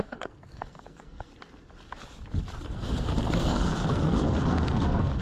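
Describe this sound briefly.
Orbea Occam H20 mountain bike coasting over rough trail, with quick irregular ticking and rattling from the rear hub and drivetrain.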